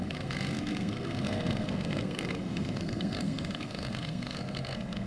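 Electric motor and propeller of a HobbyKing Sky Eye FPV glider running, mixed with steady wind rush as the plane flies low; the pitch of the motor wavers slightly up and down.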